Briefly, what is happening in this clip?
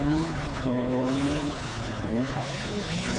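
Motocross dirt bike engine revving hard, its pitch climbing and dropping again and again as the rider opens and rolls off the throttle.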